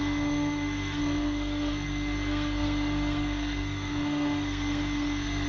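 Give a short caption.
Radio-controlled model airplane's motor and propeller heard from a camera on board.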